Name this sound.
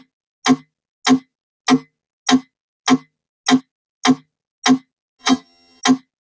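metronome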